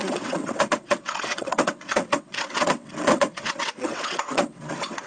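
Rapid, irregular series of loud bangs and knocks: shotguns firing at geese over a pit blind, mixed with the camera being knocked against the blind's wood and rubbed on camo clothing.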